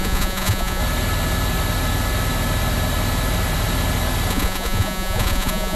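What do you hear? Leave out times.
Helicopter in flight, heard from inside the cabin: a loud, steady low drone of rotor and engine with a thin, steady high whine over an even rushing hiss.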